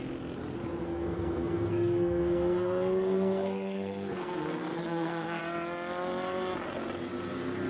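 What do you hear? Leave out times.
Several historic sports-prototype race cars pass one after another, their engines revving up and down through the gears. Their tyres hiss through standing water on a wet track.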